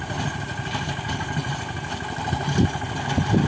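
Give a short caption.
Mahindra Yuvraj mini tractor's diesel engine running steadily as it drives a rotavator through dry soil.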